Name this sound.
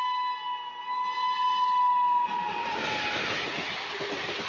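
train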